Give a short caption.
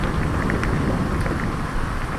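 Steady autumn rain with wind, drops pattering into a puddle.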